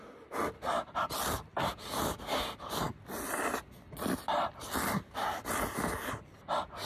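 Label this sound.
noodle slurping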